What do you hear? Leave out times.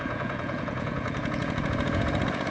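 Kubota ZT120 single-cylinder diesel engine of a two-wheel walking tractor running steadily under load, hauling a trailer of rice sacks through mud.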